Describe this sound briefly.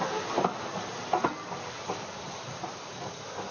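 BR Standard Class 4 2-6-0 steam locomotive pulling away from a standstill. Its exhaust beats start slow and quicken over the cylinder drain cocks' hiss.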